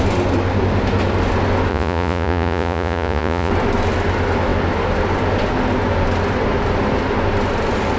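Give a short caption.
Cabin noise of a Volvo B9TL double-decker bus under way: the steady drone of its six-cylinder diesel engine mixed with road and body noise.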